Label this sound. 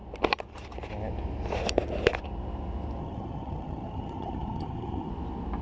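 knocks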